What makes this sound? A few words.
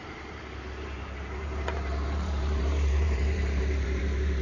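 vehicle engine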